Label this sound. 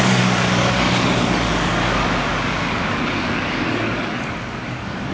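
jet airliner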